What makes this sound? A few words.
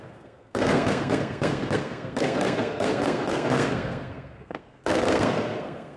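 fireworks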